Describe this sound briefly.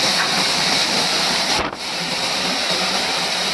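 Band sawmill cutting through a large wooden log: a steady, dense, hissing saw noise with a strong high band.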